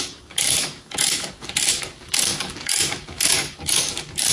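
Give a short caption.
Ratchet wrench clicking in short bursts as it tightens the low-reverse band adjuster of a Mopar 904 automatic transmission toward 72 inch-pounds.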